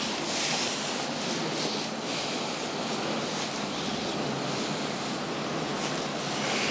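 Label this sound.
background noise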